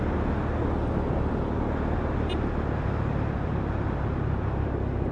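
Yamaha FZ-S V1 motorcycle's single-cylinder engine running steadily while riding, under a steady rush of wind and road noise.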